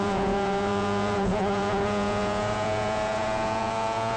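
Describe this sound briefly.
Star Mazda race car's Mazda rotary engine heard onboard, running near flat out at a nearly steady high pitch.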